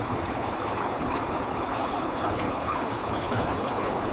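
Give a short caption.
Narrow-gauge passenger carriage running behind a steam locomotive: a steady rumble with rail-joint clickety-clack.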